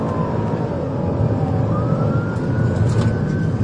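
Police patrol car's siren wailing, its pitch falling slowly through the first two seconds and rising again after, heard inside the cabin over the steady drone of the engine and tyres during a pursuit.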